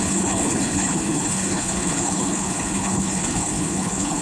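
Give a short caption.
Kubota Harvesking DC-68G combine harvester's diesel engine idling.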